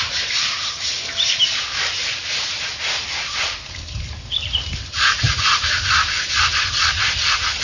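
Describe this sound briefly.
A brush scrubbing the wet hide of an Asian elephant at its bath.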